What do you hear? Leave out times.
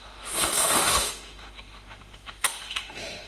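Eating sounds.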